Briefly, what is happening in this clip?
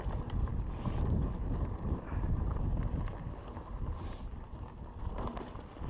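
Mountain bike riding fast down a rough dirt trail: a continuous rumble of tyres on dirt and wind on the microphone, with frequent rattles and knocks from the bike as it goes over bumps.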